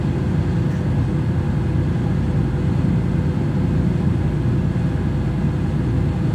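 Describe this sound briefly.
Steady low hum and rumble of a tanker's onboard machinery, unchanging throughout, with a few constant tones riding over it.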